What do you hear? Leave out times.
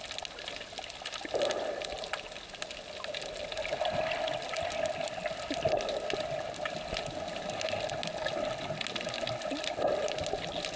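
Water heard through a camera held underwater: muffled sloshing and gurgling.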